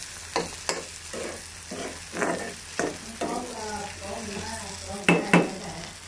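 A metal spatula scrapes and taps against a stone-coated frying pan while stirring halved boiled eggs and onions frying in oil, over a steady sizzle. There are irregular strokes throughout, with two loud scrapes close together about five seconds in.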